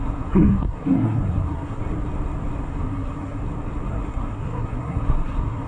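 Steady low background noise picked up by a trail camera's microphone, with a faint steady hum. A brief low double sound comes about half a second to a second in.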